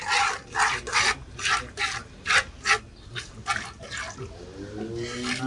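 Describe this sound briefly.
Hand-milking into a steel pail.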